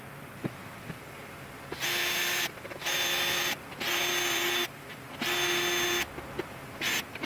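Stanley cordless drill run in four short bursts of under a second each, its bit into the edge of a wooden board, then triggered in several quick blips near the end. Light clicks of handling come before the first burst.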